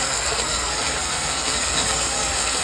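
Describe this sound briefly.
Pot of browned beef and sauce sizzling and hissing on the stove as rice is tipped in from a strainer, with scattered light ticks.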